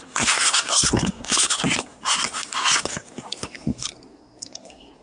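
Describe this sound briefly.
A Dalmatian chewing on the video camera right at its microphone: irregular crunching, scraping and clicking of teeth on the camera body.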